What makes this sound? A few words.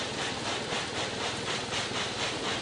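steam locomotive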